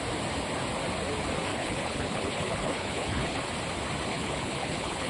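Steady rush of fast-flowing, muddy floodwater: a stream overflowing its banks after heavy rain.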